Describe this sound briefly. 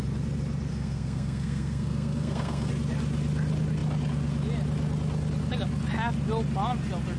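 Pickup truck engine running, heard from inside the cab as the truck drives off-road.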